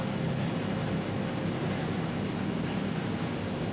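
Steady low hum with a light hiss, unchanging throughout: background room noise with no distinct strokes.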